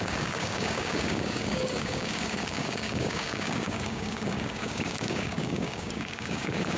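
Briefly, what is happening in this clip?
Tyres rolling and crackling over a loose gravel dirt track, with wind rushing over the microphone. A few sharp knocks from bumps break the steady noise.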